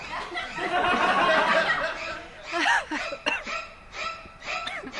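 People laughing and chuckling, with a run of short, evenly spaced laughs in the second half.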